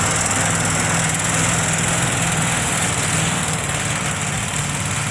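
Small four-stroke engine of a motorized snow tow unit running steadily under load while towing a rider, a steady low drone with a high hiss on top. It eases off slightly near the end as the machine moves away.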